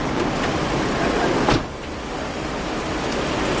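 A van's sliding door shutting with one sharp thud a little under halfway through, over steady vehicle and street noise.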